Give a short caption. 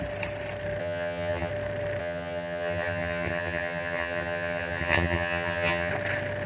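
Plastic Lego bricks being handled and pressed together: faint, scattered small clicks and taps over a steady hum.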